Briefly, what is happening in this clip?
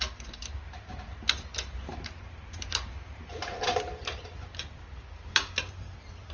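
Shop press forcing a new U-joint bearing cap into a Subaru tailshaft yoke: irregular metal clicks and ticks.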